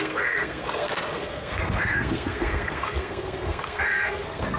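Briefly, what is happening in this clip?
Floodwater swishing and sloshing around the legs of someone wading, with about six short bird calls scattered through it.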